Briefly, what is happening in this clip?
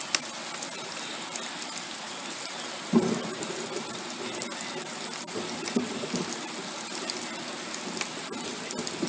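Steady rain falling, with scattered sharp drips and taps.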